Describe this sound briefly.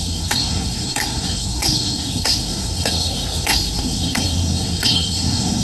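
Machete blade chopping and shaving at a wooden stick to sharpen it into a spear.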